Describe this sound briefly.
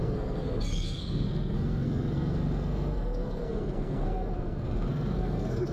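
Go-karts running on a track at speed, their motor pitch rising and falling again and again as they accelerate and slow for corners.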